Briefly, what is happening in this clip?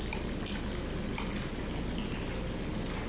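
Steady low background hum with a few faint, short clicks.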